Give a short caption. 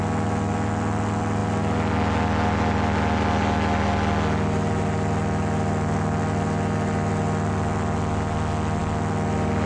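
Paramotor engine and propeller running steadily in flight, a constant drone with a higher hiss that swells and fades several times.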